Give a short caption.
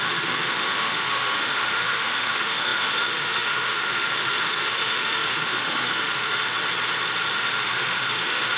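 Metal lathe running steadily, its spindle turning half-inch bar stock while it is cut down to 0.400 inch for a model steam engine piston. It makes an even hum with several steady whining tones that does not change.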